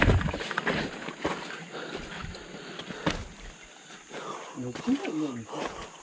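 Footsteps on stream-bed stones and the rustle of cut banana leaves being handled, with scattered sharp clicks and knocks. A voice speaks briefly near the end.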